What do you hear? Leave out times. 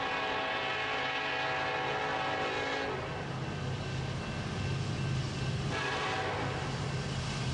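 Union Pacific SD70ACE's Nathan K5LLA five-chime air horn blowing long blasts for a grade crossing: one long blast, a short gap.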